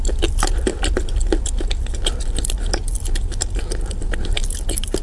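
A person chewing a mouthful of soft, wet clay paste: irregular sticky mouth clicks from the lips and tongue, over a steady low hum.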